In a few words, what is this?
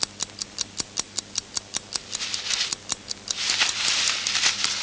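ticking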